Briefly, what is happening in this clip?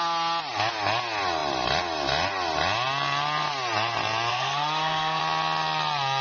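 Stihl MS 382 two-stroke chainsaw bucking a felled trunk. Its engine note sags each time the chain bites into the wood and climbs back to high revs, over and over.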